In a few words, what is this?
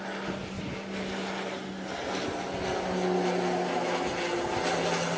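propeller plane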